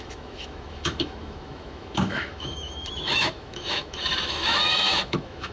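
Cordless drill/driver running for about a second, a little past the middle, after a few sharp clicks and knocks of the tool and fasteners against the tailgate's metal; the loudest knock comes about two seconds in.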